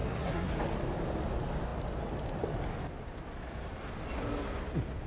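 Street traffic: a steady low rumble of cars going by.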